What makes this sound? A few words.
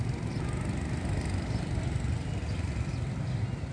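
vehicle horn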